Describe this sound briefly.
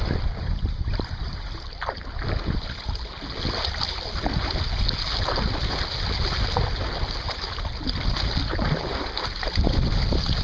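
River water rushing and churning over a shallow bar weir around a kayak being paddled upstream, with wind buffeting the microphone.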